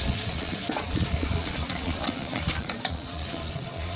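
Food sizzling in a cooking pot over a wood fire, with a few sharp clicks and scrapes as it is stirred, the paprika and garlic powder just stirred in.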